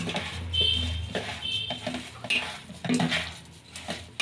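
Soaked poha, semolina and curd being mixed by hand in a steel bowl: soft squishing and scraping, with a few sharp clicks against the bowl in the second half.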